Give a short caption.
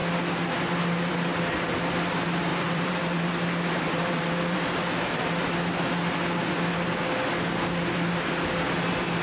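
Kawasaki R211A subway car standing at the platform, giving off a steady electrical hum over an even wash of station noise.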